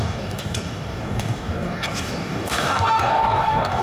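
Badminton racket strikes on a shuttlecock during a rally: several sharp cracks about a second apart, the loudest about two and a half seconds in. A high, steady-pitched squeal follows it and lasts about a second and a half.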